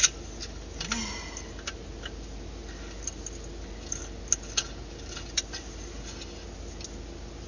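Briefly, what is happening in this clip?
Light metal clicks and clinks from the brass light-kit parts of a ceiling fan being handled and unscrewed.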